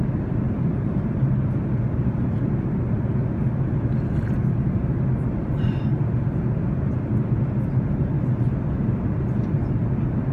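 Steady low cabin noise of an Airbus A380 in cruise flight: the constant mix of engine and airflow noise heard inside the passenger cabin.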